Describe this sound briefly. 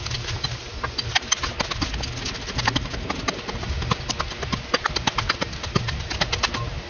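Hand digging tool chopping and scraping into rocky soil, a rapid run of sharp knocks and clicks of metal on stones and dirt.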